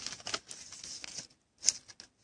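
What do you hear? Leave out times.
A trading card being worked into a tight plastic card sleeve: light, broken plastic rustling and scraping.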